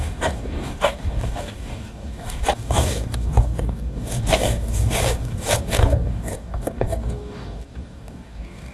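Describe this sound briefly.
Hands mixing a crumbly flour and mashed-potato dough in a glass bowl, with soft crunching and rubbing.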